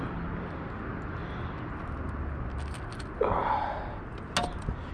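Handling sounds of a fishing lure's treble hooks being worked free from a bass's mouth: a short scuffling noise about three and a half seconds in and a sharp click about a second later, over a steady low rumble.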